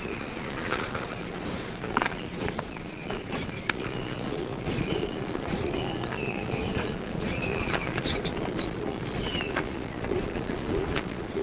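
Rain forest ambience: many short, high-pitched chirps from small animals, coming thicker after the middle, with a few lower whistled glides and faint clicks over a steady low background hiss.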